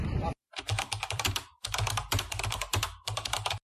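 Rapid clicking like typing on a computer keyboard, in a few quick runs, each broken off abruptly by dead silence.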